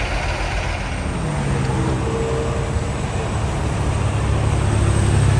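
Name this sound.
truck engine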